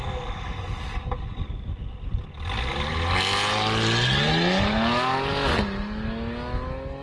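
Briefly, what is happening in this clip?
Mercedes-AMG GLE Coupe with a decatted, valve-controlled aftermarket exhaust being revved hard again and again, each rev rising and falling quickly.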